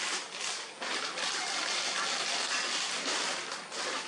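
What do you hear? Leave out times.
Plastic diaper package crinkling and rustling as a diaper is pulled out of it.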